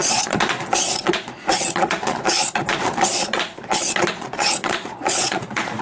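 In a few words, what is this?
ratchet wrench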